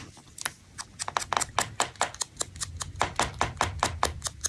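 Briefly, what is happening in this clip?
Foam finger dauber tapped quickly against the edge of a die-cut paper leaf to ink it.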